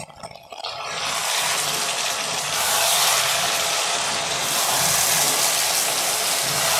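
Marinated boal catfish pieces frying in hot mustard oil in a kadai, sizzling. The sizzle begins as sparse crackles and builds to a steady, dense hiss about one and a half seconds in.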